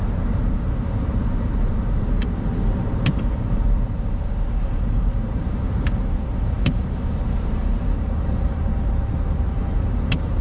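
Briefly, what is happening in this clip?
Steady road noise heard inside a car's cabin at dual-carriageway speed on a wet road: a continuous low rumble of tyres and engine with a hiss above it. Scattered sharp ticks come at irregular moments.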